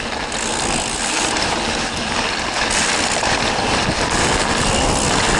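Wind rushing over the camera microphone and a mountain bike's tyres rolling on a dirt trail during a descent, building up gradually.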